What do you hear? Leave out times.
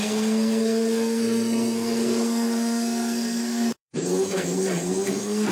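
High-power countertop blender motor spinning up to a steady whine as it chops a jug of carrot and vegetable chunks with flax seed and garlic. After a momentary break, the pitch wavers and dips as the tamper pushes the thick mix down onto the blades.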